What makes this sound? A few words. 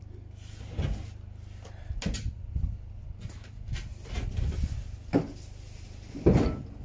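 knocks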